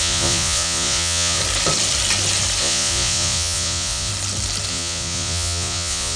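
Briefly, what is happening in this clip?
Flour-coated chicken skin deep-frying in a pot of hot oil.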